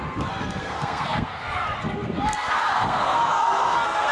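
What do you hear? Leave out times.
Spectators in the stands talking and calling out at once, several overlapping voices close by.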